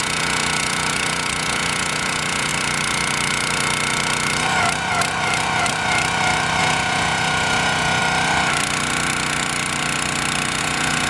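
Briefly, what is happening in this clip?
The 6.5 PS OHV petrol engine of a Jansen HS-22A62 hydraulic log splitter runs steadily.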